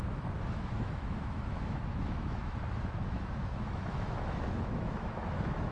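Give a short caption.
A vehicle going by on the road.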